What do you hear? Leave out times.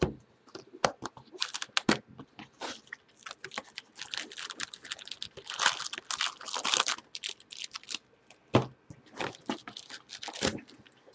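Hands opening and handling sealed trading-card boxes: plastic wrap crinkling and tearing in a few longer stretches, among many sharp taps and knocks of cardboard boxes and packs set down on a table.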